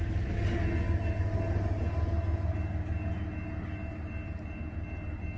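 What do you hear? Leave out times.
BNSF freight train cars rolling past close by, a loud steady low rumble with wheel clatter.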